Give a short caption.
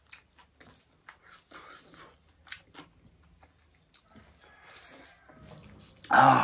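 Close-up mukbang eating of chicken gravy and rice with the fingers: wet chewing and many small lip-smacking clicks.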